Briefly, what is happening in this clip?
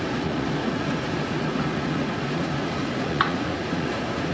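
Steady mechanical hum and hiss, like a fan or air conditioner running.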